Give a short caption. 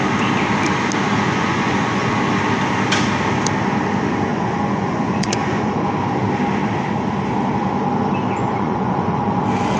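Steady road-traffic noise, with a few sharp clicks.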